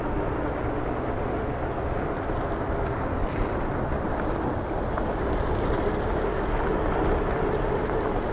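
Wind rushing over the microphone of a moving Super73 electric bike's camera, with the bike's fat tyres rolling over a rough dirt trail.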